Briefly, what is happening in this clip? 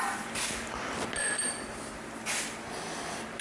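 Hammer tapping a hex (Allen) bit to seat it in an Allen-head screw-in plug in the engine block.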